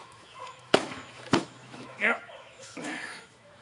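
Two sharp hits about half a second apart: a khopesh blade striking a plastic water-jug target.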